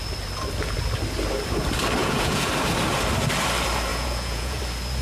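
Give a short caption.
Water buffaloes wading and splashing through shallow floodwater.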